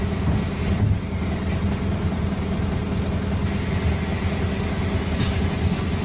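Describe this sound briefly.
Iveco Urbanway 18 Hybrid articulated city bus heard from inside the cabin on the move: a steady low hum from the drivetrain with road noise.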